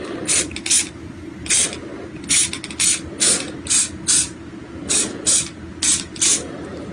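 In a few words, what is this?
spray can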